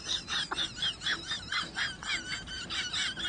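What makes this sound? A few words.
dog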